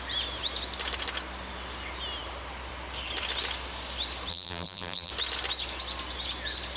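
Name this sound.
ocean surf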